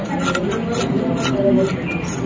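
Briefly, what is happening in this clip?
Small parse mullet being scaled against a boti blade: a run of short, sharp scratching clicks as the scales are scraped off.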